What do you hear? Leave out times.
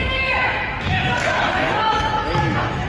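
A basketball bouncing on a hardwood gym floor during play, with indistinct shouting from players and spectators echoing around the large gym.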